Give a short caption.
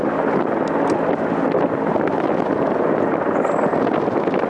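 Mitsubishi Regional Jet's Pratt & Whitney PW1200G geared turbofan engines on final approach and landing: a steady jet noise with low engine tones.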